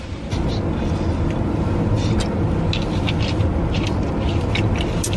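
Road noise inside a moving car's cabin: a steady low rumble of tyres and engine that grows louder about half a second in, with scattered faint short ticks over it.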